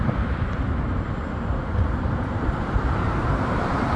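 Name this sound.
traffic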